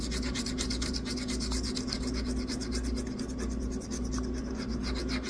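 Scratching the coating off a scratch-off lottery ticket in quick, repeated strokes, faint and steady.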